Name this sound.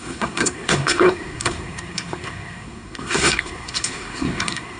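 running water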